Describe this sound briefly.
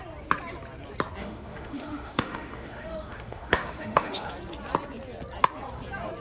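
Pickleball paddles striking balls.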